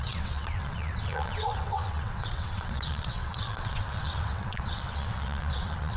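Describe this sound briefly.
Wind rumbling on the microphone, with birds chirping now and then and a few sharp clicks.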